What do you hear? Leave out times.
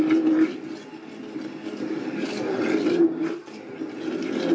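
Handheld immersion blender running in a glass jug, chopping chunks of watermelon and boiled beetroot into juice.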